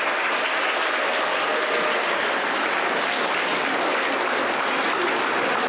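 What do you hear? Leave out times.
An audience of schoolchildren applauding steadily.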